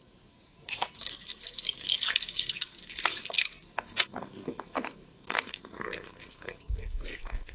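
Cat licking and eating wet food from a bowl, quick wet smacking and squelching clicks, with the squish of a liquid cat treat being squeezed out of its pouch onto the food. A loud deep rumble comes in near the end.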